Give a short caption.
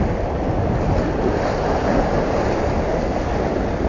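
River rapids rushing and splashing around an inflatable kayak as it runs through choppy whitewater, with wind buffeting the microphone.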